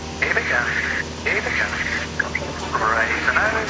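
Single-engine light aircraft's engine droning steadily in the cockpit, power back on after a practice stall, under a man's voice over the headset intercom.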